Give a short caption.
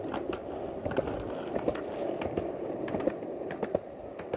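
Skateboard wheels rolling fast on a concrete sidewalk.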